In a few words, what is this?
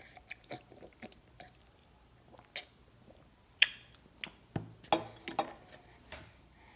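baby mouth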